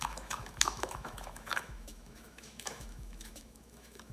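Silicone spatula stirring thick yogurt marinade in a glass bowl: irregular wet squelches and light clicks and scrapes against the glass, thinning out toward the end.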